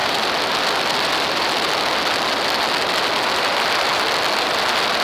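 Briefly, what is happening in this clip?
Steady, loud rush of airflow over a wing-mounted camera in flight: even wind noise with no breaks or changes.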